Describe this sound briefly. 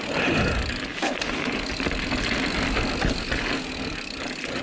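Calibre Sentry mountain bike being ridden on a trail: steady tyre and riding noise, with frequent clicks and rattles from the bike.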